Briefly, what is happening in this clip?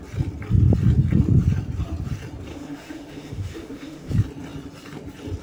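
Milk squirting in quick streams into a steel bucket as a water buffalo is milked by hand.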